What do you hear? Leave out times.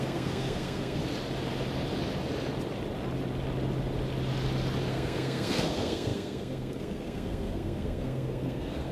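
Wind buffeting the microphone over small waves washing onto a sandy beach.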